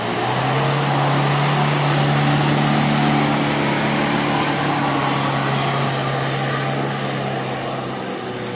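Mitsubishi Pajero 2's engine under heavy throttle as the SUV pulls through deep mud, with tyres churning the mud. The engine note rises about half a second in, holds high, then eases off near the end.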